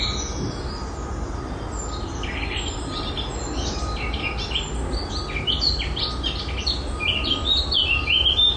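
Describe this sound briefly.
Small songbirds chirping and singing in several bouts of quick, high, rapid notes, over a low steady background rumble.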